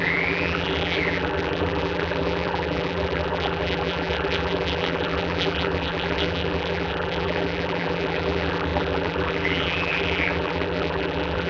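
Aquarium pump humming steadily: a low electrical hum with a higher buzzing drone above it, unchanging throughout.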